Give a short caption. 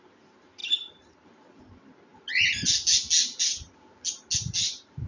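Cockatiel chicks calling in short, harsh calls.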